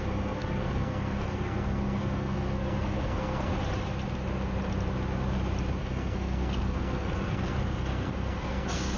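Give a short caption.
Cummins LT10 diesel engine of a non-air-conditioned Leyland Olympian double-decker bus running steadily as the bus drives, heard from inside the bus.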